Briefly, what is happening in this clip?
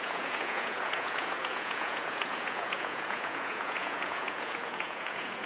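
Congregation applauding: many people clapping in a dense, steady round.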